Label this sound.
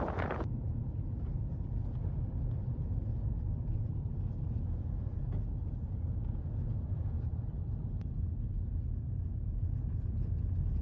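car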